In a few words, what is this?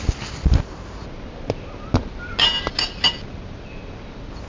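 explosion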